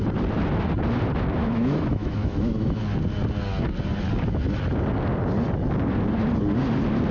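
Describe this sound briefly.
Dirt bike engine being ridden, revving up and down over and over, with wind buffeting the microphone.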